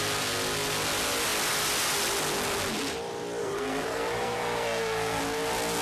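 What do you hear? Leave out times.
Pro Mod drag racing cars (a Chevelle and a GTO) first running at a steady level.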